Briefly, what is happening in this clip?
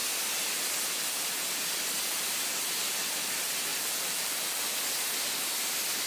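Steam locomotive No. 85 Merlin venting steam.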